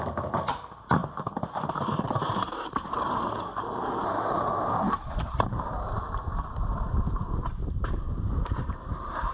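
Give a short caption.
Skateboard wheels rolling on concrete and asphalt, with sharp clacks of tail pops, landings and board hits on ledges scattered through.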